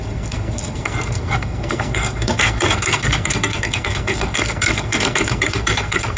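Hand ratchet clicking fast and evenly, about nine clicks a second from about one and a half seconds in, as it runs out a 14 mm alternator mounting bolt that has been cracked loose. A few faint clicks come before the run starts.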